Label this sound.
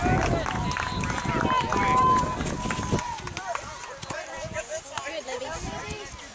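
shouting voices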